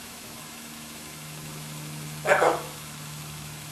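Blue-fronted amazon parrot giving one short, loud, bark-like call about two and a half seconds in, over a steady low hum.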